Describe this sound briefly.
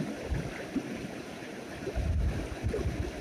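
River water rushing and rippling over rocks, a faint steady noise.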